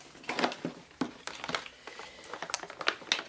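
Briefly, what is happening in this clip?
Irregular light clicks and knocks as an aftermarket handlebar is worked into place on a Farmertec MS660 chainsaw.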